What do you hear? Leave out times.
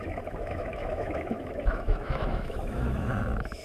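A scuba diver breathing underwater through a regulator.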